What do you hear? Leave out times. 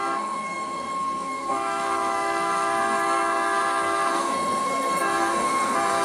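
Air horn of a Plasser V19 rail maintenance vehicle sounding a multi-note chord in blasts.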